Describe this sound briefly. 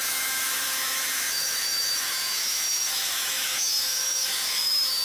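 CNC router spindle running and cutting wood, a loud, steady high-pitched whine over a constant rush of cutting noise.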